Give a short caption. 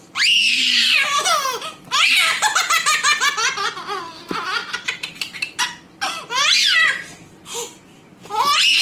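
A baby laughing hard in bouts: rapid runs of belly laughs broken by long, high squeals, with short pauses between the bouts.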